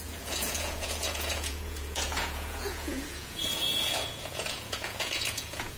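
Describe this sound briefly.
Soya chunks boiling hard in water in a steel pot on a gas burner: a steady low rumble with bubbling and irregular small clicks and ticks.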